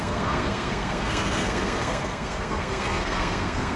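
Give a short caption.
Steady low rumble of vehicle noise on a city street.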